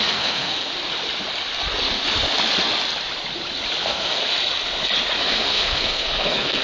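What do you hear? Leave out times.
Steady rushing hiss of moving water in an elephant's bathing pool.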